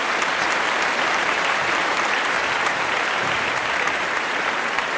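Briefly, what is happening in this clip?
Audience applauding.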